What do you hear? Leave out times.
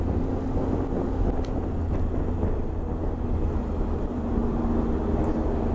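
Triumph Tiger motorcycle engine running steadily at cruising speed, with wind rushing over a helmet-mounted microphone.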